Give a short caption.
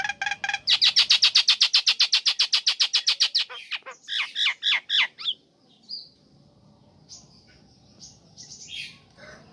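Female jalak nias (myna) calling.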